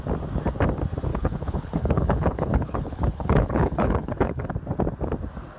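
Wind buffeting the microphone at an open window of a car moving along a road: loud, gusty rushing and rumbling that drops off sharply near the end.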